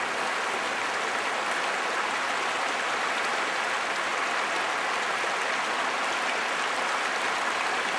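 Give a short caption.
Shallow river water rushing over smooth bedrock in a steady hiss.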